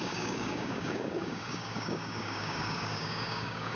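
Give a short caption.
Engine of a small Hyundai-badged dump truck loaded with soil running steadily as it drives and turns across a dirt site.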